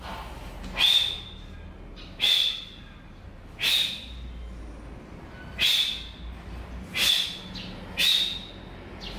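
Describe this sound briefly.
Taekwondo pattern being performed.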